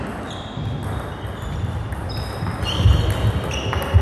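Table tennis rally: a celluloid-type plastic ball clicking off bats and the table several times at a chopping-rally pace, with a couple of low thumps of footwork on the hall floor near the end.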